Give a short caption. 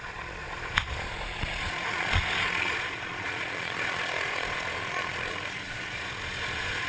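A helicopter flying in and hovering close by.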